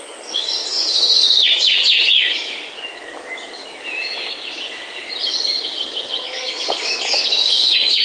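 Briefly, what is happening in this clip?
Songbirds singing.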